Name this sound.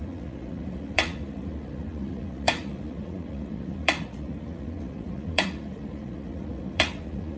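metronome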